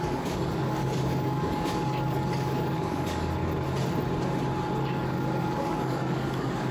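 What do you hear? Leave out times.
Toshiba e-STUDIO 757/857-series copier printing continuously.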